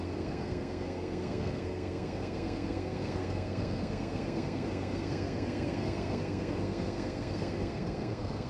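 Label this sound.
motorcycle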